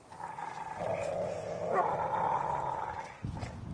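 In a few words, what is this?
dog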